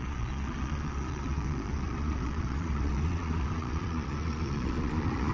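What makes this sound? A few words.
vehicle engine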